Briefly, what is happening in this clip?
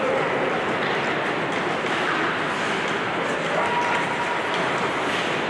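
Ice hockey arena during play: a steady wash of indistinct spectators' chatter echoing in the rink, with thuds from the game now and then.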